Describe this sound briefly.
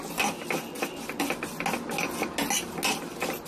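Steel spatula scraping and knocking against a stainless steel kadai while tossing dry roasted poha flakes with the tempering.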